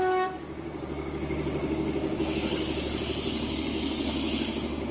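Darjeeling Himalayan Railway toy train moving off: a short toot from the locomotive at the start, then the steady rumble of the coaches rolling past. A hiss lasts about two seconds in the middle.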